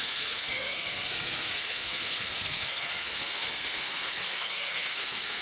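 Angle grinder with an abrasive flap disc running at speed and sanding a stainless-steel pipe to a finish: a steady, high-pitched hiss with a faint wavering whine.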